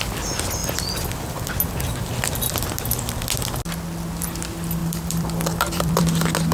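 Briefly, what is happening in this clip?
Wood campfire crackling.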